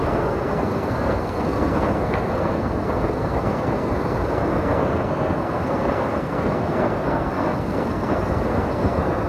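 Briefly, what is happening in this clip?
80cc bike's engine running steadily under way on the road.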